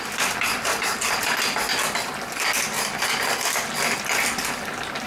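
Wooden pepper mill twisted back and forth, grinding peppercorns: an uneven run of quick crunching clicks.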